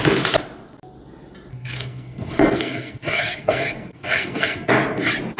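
A large kitchen knife slicing through fruit and a lime on a wooden cutting board: a series of short rasping cuts.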